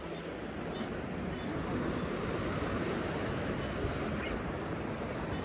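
Steady wash of sea surf, an even noise with no distinct events.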